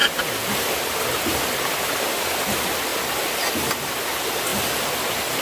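Steady rush of water flowing over a low dam and its rocks, an even, unbroken noise.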